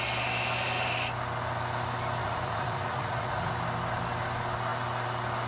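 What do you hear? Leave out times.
Benchtop metal lathe running steadily with a low hum as a cutter trims a layered leather pool cue tip.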